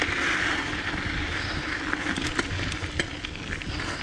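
Diamondback Mission 2 mountain bike descending a rough dirt trail: a steady rush of tyre and wind noise with scattered sharp clicks and rattles from the bike, coming more often after about two seconds.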